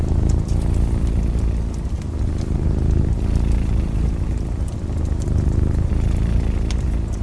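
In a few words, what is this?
cat purr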